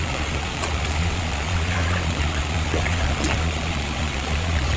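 Steady low rumble with a faint wash of moving water from the sea lion pool.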